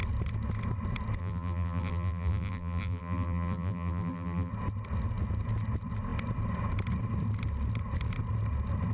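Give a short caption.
Steady loud rumble of wind buffeting the microphone, mixed with tyre noise from a road bike riding fast on a gravel road, with scattered small knocks from the rough surface.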